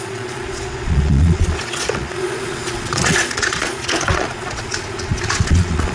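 Puppies scuffling and play-wrestling on a concrete floor: claws scratching and clicking, toys rustling, and dull thumps, the heaviest about half a second in and again near the end, over a faint steady hum.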